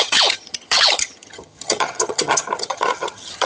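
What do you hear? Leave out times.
Impact wrench fired in short bursts, each dying away in a falling whine as the motor spins down, backing out the clutch pressure plate bolts.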